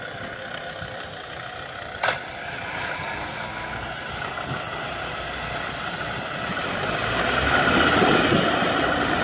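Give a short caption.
Land Rover Defender engine running during a winch recovery through snow.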